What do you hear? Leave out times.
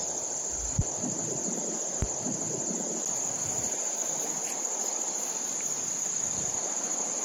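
Crickets chirring in a steady, continuous high trill.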